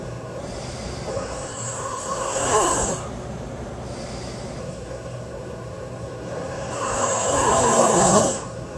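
Snoring: two long snores about six seconds apart. Each swells in loudness and then stops abruptly, and the second is the longer.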